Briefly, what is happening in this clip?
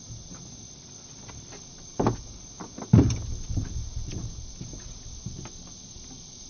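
Steady, high-pitched insect chorus. Over it, a few dull knocks.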